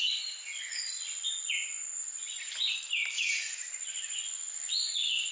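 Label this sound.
songbird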